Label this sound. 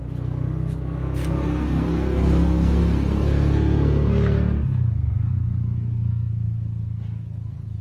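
vehicle engine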